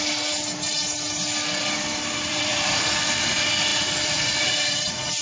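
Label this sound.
CNC router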